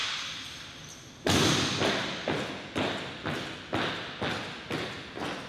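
A sharp strike at the start and a heavier thud just under one and a half seconds in, both echoing, then marching heel strikes on a hard floor at about two steps a second.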